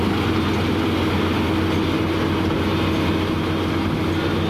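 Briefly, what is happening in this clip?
Kubota DC-35 combine harvester running while it cuts and threshes rice: a loud, steady machine drone with a constant whine.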